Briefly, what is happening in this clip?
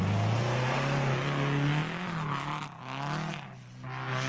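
Subaru Impreza rally car's flat-four engine revving hard through a snowy corner, its pitch climbing and dropping several times as the driver shifts and lifts.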